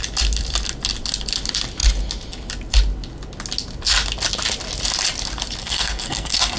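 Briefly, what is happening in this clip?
Foil trading-card pack wrapper being torn open and crinkled in the hands.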